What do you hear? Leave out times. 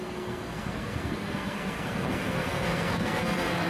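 A diesel train running at the station.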